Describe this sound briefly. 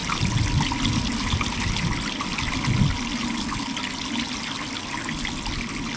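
Trickling, flowing water.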